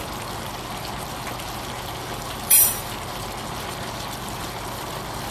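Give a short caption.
Steady background hiss with a faint low hum, broken by a few light clicks and knocks.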